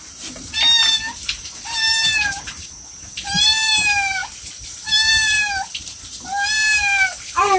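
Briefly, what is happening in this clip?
A cat meowing over and over.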